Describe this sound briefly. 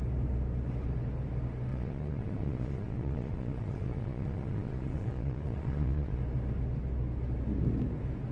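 Truck engine and tyre noise heard from inside the cab while cruising on a highway: a steady low drone.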